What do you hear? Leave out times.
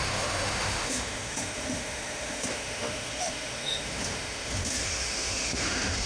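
Sugon 8620DX hot-air rework station blowing a steady hiss of air from its handpiece.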